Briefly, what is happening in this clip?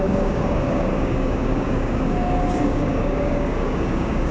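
Steady, loud rumbling noise that holds at an even level throughout, with a few faint steady tones in it.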